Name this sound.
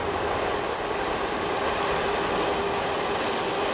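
freight train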